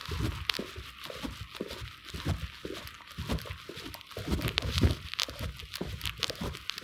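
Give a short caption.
Footsteps on brick paving, mixed with irregular low thumps and rustling from a phone's microphone being carried while walking.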